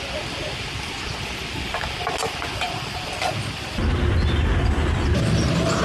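A few light clicks and taps of stiff PVC sheet pieces knocking together as they are handled, then a low rumble that comes in about four seconds in and grows louder toward the end.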